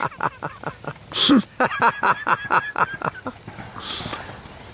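Tennessee Walking Horse's hoofbeats on grass and dirt at a quick, even walk, about six beats a second. About one and a half seconds in there is a brief louder noise and a short break in the beats, and the hoofbeats fade out in the second half.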